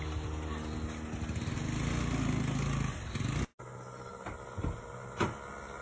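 A motor vehicle's engine running close by, growing louder over the first three seconds, its pitch dropping as it passes. It cuts off abruptly about three and a half seconds in, leaving a quieter open-air background with two short knocks about five seconds in.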